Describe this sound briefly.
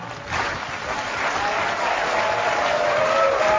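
Audience applauding.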